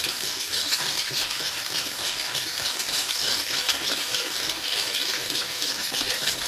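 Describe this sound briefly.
Water running from a kitchen tap into a pot, filling it.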